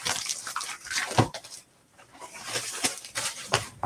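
Rustling and crinkling as a plastic-wrapped comic book pack is opened and the comics inside are handled, in irregular short crackles with a brief pause about halfway through.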